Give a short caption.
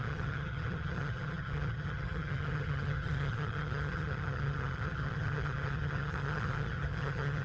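Steady wind rush and motorcycle riding noise on an action camera carried on a moving motorcycle: wind buffeting the microphone over the engine and road noise, with no change in speed.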